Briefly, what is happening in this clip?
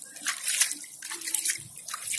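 A hand splashing and slapping the shallow water at the pond's edge.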